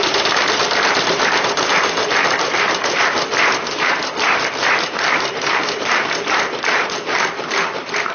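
Game-show prize wheel spinning, its flapper clicking rapidly against the pegs. The clicks slow, spread out and fade as the wheel comes to rest near the end.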